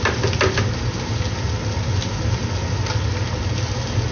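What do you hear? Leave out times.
Tilapia fillets frying in a pan, a steady sizzle while they blacken.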